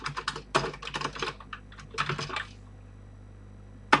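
Commodore 64 keyboard being typed on: a quick run of key clicks as the load command is entered, a pause, then one louder single key press about four seconds in, the Return key that starts the load.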